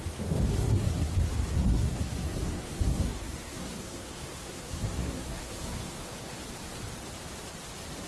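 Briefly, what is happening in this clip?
Steady rain falling on a forest canopy, a continuous hiss.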